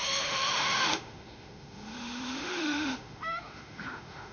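Red tabby cat yowling at another cat in a territorial standoff: a long wavering yowl, then a lower drawn-out moan, then a few short higher cries near the end.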